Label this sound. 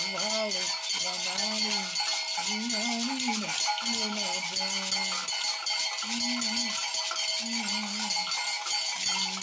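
bells and rattles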